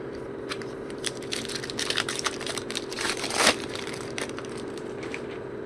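Plastic wrapper of a hockey trading-card pack crinkled and torn open by hand: a run of crinkles and small rips over about three seconds, the loudest a longer tear near the middle, followed by fainter handling of the cards.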